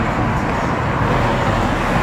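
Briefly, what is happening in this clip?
Steady road traffic noise of cars and trucks passing through a busy intersection.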